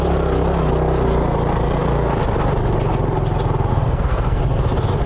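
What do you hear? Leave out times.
Motorcycle engine running steadily while being ridden, with a loud low rumble.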